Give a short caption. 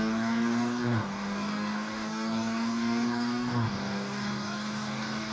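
Ferrari Portofino's twin-turbo V8 with a Tubi Style aftermarket exhaust, run on a chassis dynamometer.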